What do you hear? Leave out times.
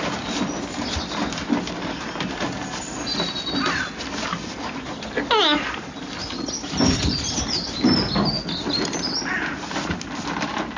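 Animals moving on straw bedding: rustling and soft steps.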